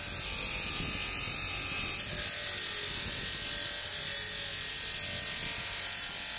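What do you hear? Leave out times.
A steel knife blank is ground on a spinning abrasive disc driven by an electric motor, making a steady grinding hiss over the motor's hum.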